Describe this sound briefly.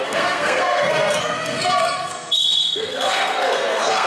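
Basketball game in a large gym: a ball bouncing on the hardwood court.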